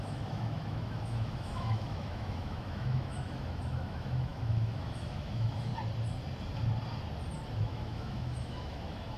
Cl., Medellín, Antioquia, Colombia - Bosque
Información Geoespacial
(latitud: 6.257845, longitud: -75.626262)
Bosque San Cristóbal
Descripción
Sonido Tónico: pájaros sonando, carros pasando
Señal Sonora: Guadaña podando
Micrófono dinámico (celular)
Altura: 2,00 cm
Duración: 3:00
Luis Miguel Henao
Daniel Zuluaga
7 November 2021